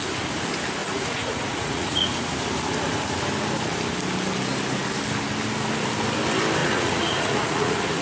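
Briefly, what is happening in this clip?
Road traffic crossing a railway level crossing on a wet road: motorcycle and car engines over a steady hiss of tyres.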